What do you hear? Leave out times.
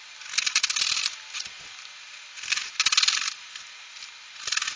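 Knife blade cutting through fiberglass pipe insulation and its white paper jacket along a marked miter line.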